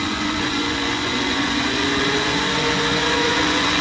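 12 V cordless drill's brushed DC motor and gearbox running at part speed under the trigger's pulse-width-modulation speed control, whirring steadily. Its pitch slowly rises as the duty cycle is raised by pressing the trigger further.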